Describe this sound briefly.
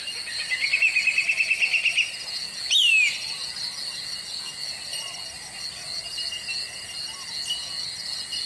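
A steady, shrill chorus of insects as a nature ambience.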